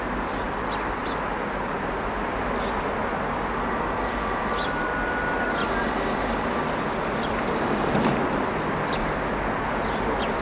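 Small birds chirping in short, scattered calls over a steady background rumble, with one brief thump a little past seven and a half seconds in.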